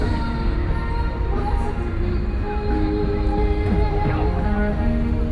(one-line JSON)
{"title": "People's Square Park, Shanghai - on the road", "date": "2013-11-23 16:34:00", "description": "Walking on the road, There are people on the street singing, Walking across the two regional parks, Binaural recording, Zoom H6+ Soundman OKM II", "latitude": "31.24", "longitude": "121.47", "altitude": "6", "timezone": "Asia/Shanghai"}